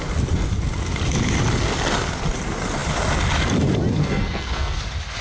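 Wind buffeting the microphone of a downhill skier, over the hiss and scrape of skis sliding on packed snow, which swells twice with the turns.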